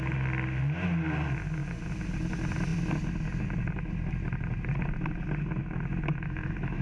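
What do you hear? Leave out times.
1996 Sea-Doo GSX's Rotax 787 two-stroke twin running at speed, with water and spray hissing against the hull.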